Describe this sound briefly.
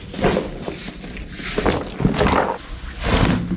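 Footsteps and the rustle and thud of a bag and jacket being handled and set down.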